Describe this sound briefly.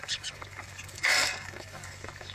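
Goats feeding from a metal basin of grain: many small clicks and crunches of eating over a steady low hum.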